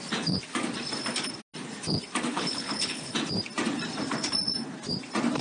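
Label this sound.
welding machine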